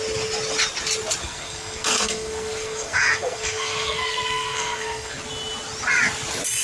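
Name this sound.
bird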